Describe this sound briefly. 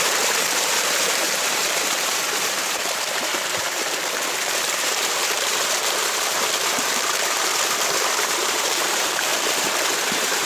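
Small waterfall cascading over mossy rocks, a steady rush of falling and splashing water close to the microphone.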